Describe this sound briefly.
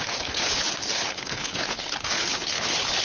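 Packaging being handled while unboxing a monitor.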